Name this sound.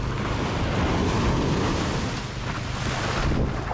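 ocean waves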